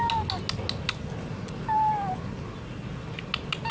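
Stray tabby kitten giving three short mews that fall slightly in pitch, over runs of quick sharp clicks about five a second.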